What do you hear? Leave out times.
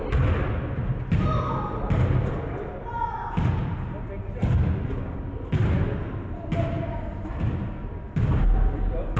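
Basketball bouncing repeatedly on a hardwood gym floor.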